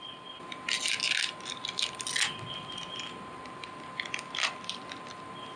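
Small wet-wipe packet wrapper crinkling as it is handled, in short crackly spells about a second in, around two and a half seconds, and again near five seconds.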